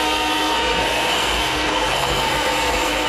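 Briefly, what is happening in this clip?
Electric hand mixer running steadily with a whirring hum as it beats flour into milk batter.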